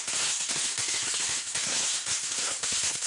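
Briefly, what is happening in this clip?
Fireworks crackling: a dense, rapid, unbroken string of small cracks and pops.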